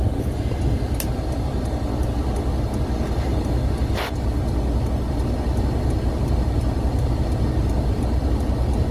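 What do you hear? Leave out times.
Steady low rumble of a car's engine and tyres on the road, heard from inside the moving vehicle.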